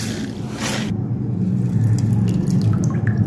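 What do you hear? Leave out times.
Liquid poured in a thin stream into a bowl of water, splashing and trickling on the surface in several separate spurts.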